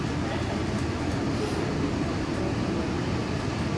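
Tokyo Metro 18000 series electric train running as it pulls away from a station, heard from inside the car: a steady rumble of wheels and car body, with the Mitsubishi SiC VVVF inverter drive very quiet.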